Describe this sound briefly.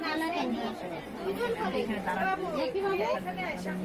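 Several people talking at once: lively, overlapping chatter of a crowd of voices.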